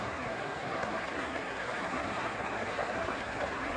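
Steady rush of moving river water in a rapid.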